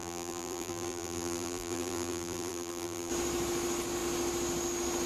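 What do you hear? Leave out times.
Richpeace four-head computerized pattern sewing machine running steadily while its needles stitch a quilted pattern into red leather.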